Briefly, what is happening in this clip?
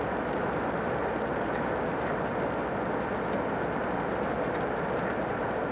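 MAN TGS 26.320 lorry's diesel engine and tyres running steadily at cruising speed, with a constant road rumble and a faint steady hum.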